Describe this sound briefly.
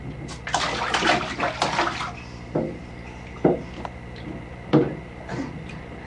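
Bath water splashing in a bathtub as a baby moves in it.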